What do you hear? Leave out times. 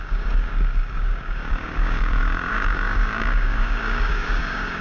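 Motocross bike engine under race load, revving up and falling off again and again as the rider works the throttle through ruts and jumps, with sharp knocks and clatter from the bike over the bumps. Heavy wind rumble on a helmet-mounted microphone runs underneath.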